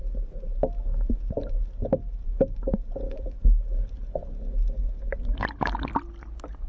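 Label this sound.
water splash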